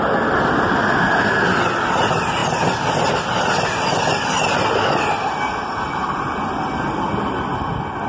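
An Amtrak electric passenger train with Amfleet coaches passes through the station at speed. Its rush of wheels and air swells to a peak, then comes a quick run of wheel clicks over the rail joints and a high whine falling in pitch as it goes by. The noise eases off as the train draws away.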